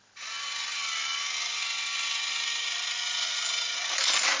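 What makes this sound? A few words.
coin bank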